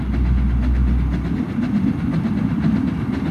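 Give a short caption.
Narrow-gauge steam locomotive, the Quarry Hunslet saddle tank Lilla, working a train of coaches on its approach. Its exhaust beats and wheel noise grow steadily louder as it nears.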